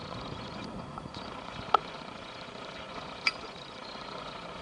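Narrow boat's engine running steadily. A sharp click about two seconds in, and two fainter clicks later.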